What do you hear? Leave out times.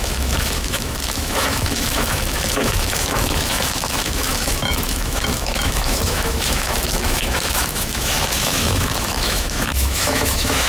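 Flour and milk being stirred and worked into a sticky dough in a glass bowl: soft crackling scrapes, squishes and small taps against the glass.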